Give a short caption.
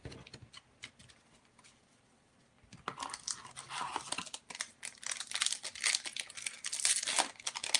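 A few light clicks and taps of trading cards being handled.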